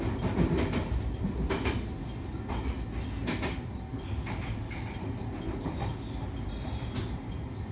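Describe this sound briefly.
Marine Liner rapid electric train running on the rails, heard from inside the front car.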